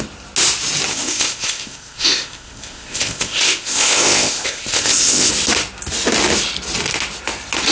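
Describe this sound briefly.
A knife scraping and cutting through packing tape on a polystyrene foam shipping box, and the foam lid scraping as it is worked loose, in irregular strokes with short pauses.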